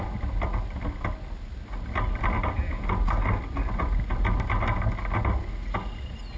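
Handling noise on a Soling 1 meter radio-controlled model sailboat: irregular knocks, clicks and rubs carried through the hull to the deck-mounted camera, over a low rumble. The knocks thin out near the end.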